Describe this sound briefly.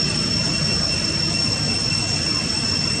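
Steady background noise.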